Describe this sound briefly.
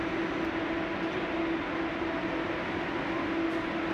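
Inside the carriage of an electric airport express train running on the line.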